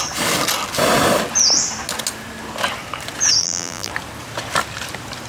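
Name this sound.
bird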